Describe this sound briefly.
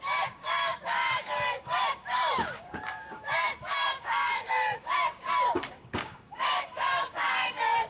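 Youth cheerleading squad, young girls, loudly shouting a cheer in unison as they march, in short rhythmic calls repeated phrase after phrase with brief pauses between rounds.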